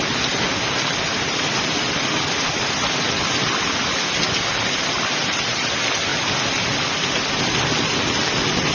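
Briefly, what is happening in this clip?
Heavy rain falling steadily, an even hiss of drops splashing on wet ground and puddles.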